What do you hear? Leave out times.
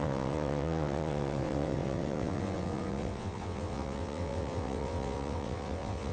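Two Suzuki Hayabusa inline-four sportbikes idling.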